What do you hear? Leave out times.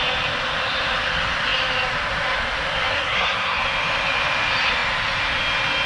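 CLAAS Jaguar 940 self-propelled forage harvester at work chopping grass: a loud, steady machine noise with high whining tones held above it.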